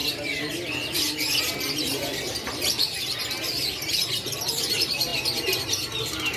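Several canaries singing at once, a dense, continuous twittering warble.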